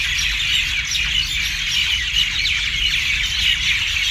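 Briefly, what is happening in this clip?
Many birds chirping and twittering together in a steady, dense chorus, with a low rumble underneath.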